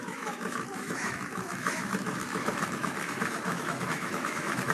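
Motorcycle electric self-starter motor, fitted to a bicycle's front wheel, running steadily and spinning the wheel: a steady whir with a fast ticking through it.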